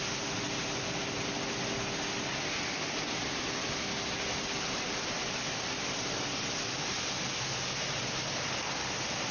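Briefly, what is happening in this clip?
Rigid plastic washing line running: a steady, loud wash of machinery noise with a low motor hum and rushing, splashing water from the wash tanks.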